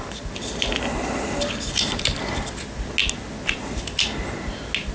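Handling of a Moyu YS3 M speed cube's plastic core and a small screwdriver while its centre screws are loosened: scattered light clicks and taps, about six, at irregular intervals.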